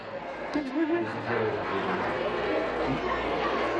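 Restaurant dining-room din: many voices chattering and overlapping, growing louder after the first second, with a short laugh near the start.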